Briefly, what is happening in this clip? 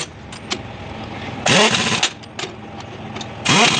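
Pneumatic impact wrench hammering truck wheel nuts in about ten short bursts, one nut after another, each burst opening with a rising whine as the air motor spins up. A steady machine hum runs between the bursts.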